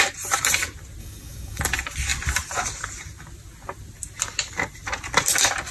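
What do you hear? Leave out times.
Small stickers being peeled from a sticker sheet and pressed onto planner paper: irregular small clicks, taps and paper rustles.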